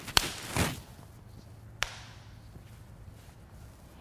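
Bare feet stepping back on a yoga mat: a sharp tap, a brief swish, then a second sharp tap about two seconds in.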